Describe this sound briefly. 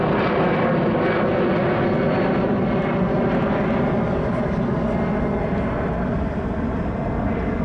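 Airbus A330's twin jet engines at takeoff thrust as the airliner rolls, lifts off and climbs away. Several whining tones fall slowly in pitch as it passes.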